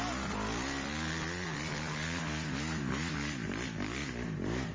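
Honda CRF four-stroke single-cylinder dirt bike engine revving close by, its pitch rising and falling in repeated throttle blips as the bike is worked up a steep, leaf-covered trail. The blips come quicker in the second half, and the sound drops a little near the end.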